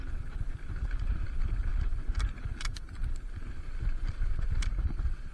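Mountain bike running fast down a rocky dirt trail: a steady rumble of tyres on dirt and wind on the microphone, with sharp clicks and rattles as the bike hits stones.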